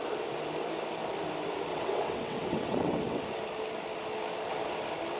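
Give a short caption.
Steady background noise.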